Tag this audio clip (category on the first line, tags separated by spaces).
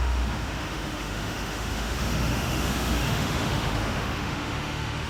Soundscapes > Urban
bus public transportation